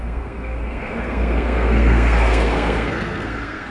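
A vehicle passing by: a rumbling noise that swells to a peak about two seconds in and then fades away.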